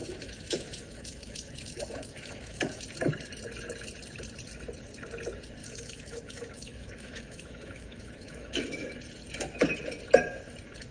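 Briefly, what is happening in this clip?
Water running into a kitchen sink, with irregular clinks and knocks of dishes and utensils being handled, heard as played back from a TV.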